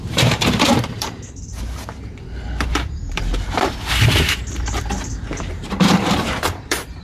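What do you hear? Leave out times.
Sand tipped from builder's buckets into a galvanised metal dustbin: several short loud scrapes and knocks of the bucket against the bin.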